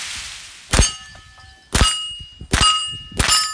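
.22 rimfire rifle fired five times in a steady string about a second apart, each shot followed by the ring of a struck steel plate.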